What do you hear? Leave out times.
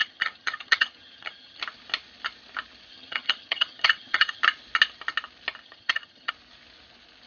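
Wooden spatula and a small ceramic bowl clicking and tapping against a frying pan while chopped green onions are scraped in.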